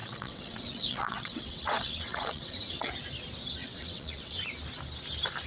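Several small birds chirping and calling in short, scattered notes, over a steady low rumble.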